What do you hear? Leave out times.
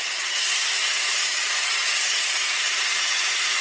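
A hammer strikes the steel side-knife bar of a combine held in a vise, about a dozen ringing metal blows, knocking out the old knife sections.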